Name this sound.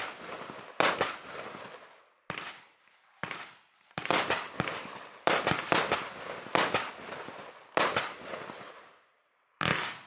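fireworks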